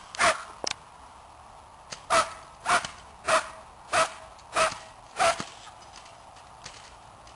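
A dog barking sharply seven times: one bark about half a second in, then six in an even series a little over half a second apart, ending around two-thirds of the way through.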